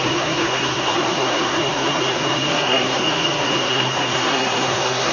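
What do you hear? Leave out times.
Robot-held metal casting ground against a spinning abrasive wheel to clean off slag and burrs.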